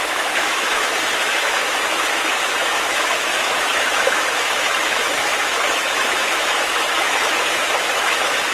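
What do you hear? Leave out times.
Shallow stream flowing over rocks, a steady even rush of running water with a light babble.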